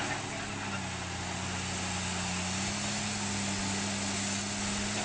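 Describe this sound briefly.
Komatsu PC300 hydraulic excavator's diesel engine running under load.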